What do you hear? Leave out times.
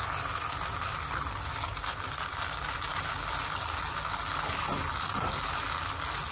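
Vegetable Manchurian balls and sauce sizzling in a non-stick pan while being stirred and tossed with a spatula. A few short knocks or scrapes of the spatula against the pan come now and then.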